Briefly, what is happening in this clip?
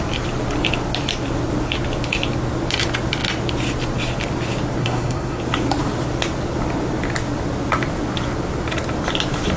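Small precision screwdriver turning tiny M2 machine screws into a 3D-printed plastic case: runs of fast dry clicks and scratches, with short pauses between runs, as the screws cut their own thread into the plastic like self-tappers.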